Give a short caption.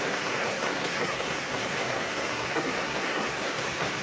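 Heavy rain pouring steadily, blended with the splash of thin runoff waterfalls down a rock face.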